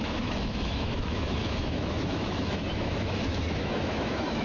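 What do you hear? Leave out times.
Freight cars of a mixed manifest train rolling past at speed: a steady, loud rumble and clatter of steel wheels on the rails.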